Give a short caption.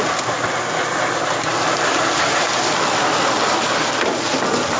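Handheld gas blowtorch flame hissing steadily as it sears skewered meat on a grill, over the sizzle of the meat.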